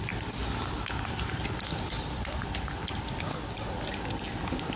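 Cats chewing chunks of wet cat food in gravy, with faint, irregular wet smacks and clicks of jaws and tongues.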